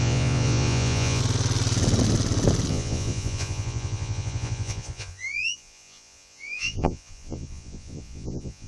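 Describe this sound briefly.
Quad bike engine running steadily.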